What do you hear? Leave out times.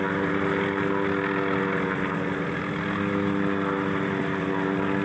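Helicopter hovering with a hanging aerial tree-trimming saw beneath it: a steady drone of rotor and engine that wavers slightly in pitch and swells a little in loudness now and then.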